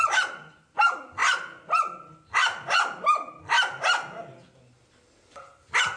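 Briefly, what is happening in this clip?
Two dogs barking sharply and repeatedly in alarm at a hooded cobra.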